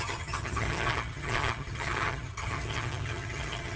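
Forklift engine running just after a cold start, smoking from its exhaust stack, with a steady low rumble that swells louder a couple of times.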